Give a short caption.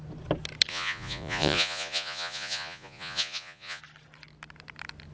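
Hard plastic engine covers being shifted and scraped across a table, with scattered knocks and clicks.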